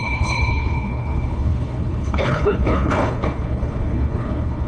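A single bell-like chime rings once and fades over about a second and a half, over the steady low hum inside the rear cab of the standing Kintetsu Shimakaze train. A few short rough bursts of noise follow about two and a half seconds in.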